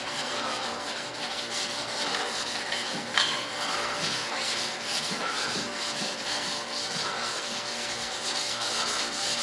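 Sandpaper worked by hand back and forth over the primed surface of a model jet's wing plug, in quick repeated strokes, sanding the primer flat. A brief knock about three and a half seconds in.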